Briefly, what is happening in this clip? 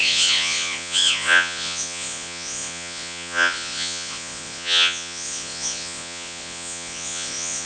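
A flock of toco toucans calling.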